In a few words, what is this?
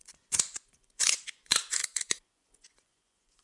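plastic wrapper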